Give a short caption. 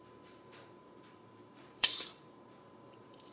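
A metal spoon working flour into a plastic measuring cup: light scrapes and small ticks.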